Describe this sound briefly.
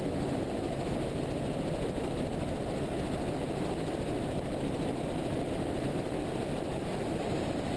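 Helicopter in flight.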